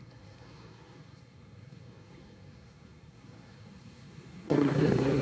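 Motor vehicle engine running at idle: a faint steady low hum, then suddenly much louder engine noise near the end.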